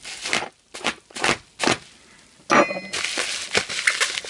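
Plastic packaging and bubble wrap being cut with a knife and pulled apart, crinkling and crackling. There are a few sharp crackles, a brief silence, then a loud crackle and steady rustling.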